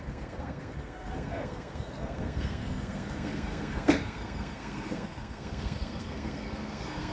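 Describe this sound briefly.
Kato 50-ton mobile crane's diesel engine running steadily while it hoists a load, with faint voices in the background.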